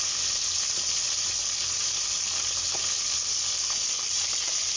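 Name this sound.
deep frying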